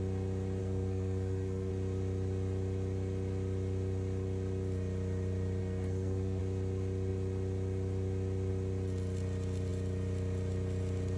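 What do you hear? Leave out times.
Arc welding on steel: the steady crackling hiss of the welding arc over the loud, even drone of an engine-driven welder's engine held at welding speed.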